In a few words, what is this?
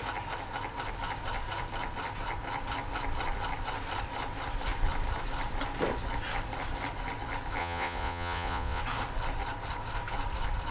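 motor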